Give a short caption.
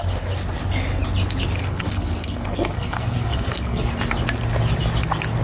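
Spoons clinking and scraping against earthenware bowls, with eating and chewing noises picked up close by clip-on microphones. A steady high whine sits underneath.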